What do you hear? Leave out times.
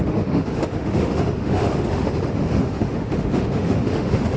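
Strong storm wind buffeting the microphone, a loud, steady rush of noise.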